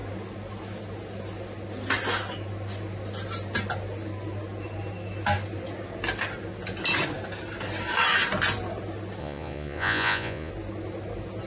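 Steel kitchen utensils and dishes clinking and clattering several times, the loudest about eight seconds in, over a steady low hum.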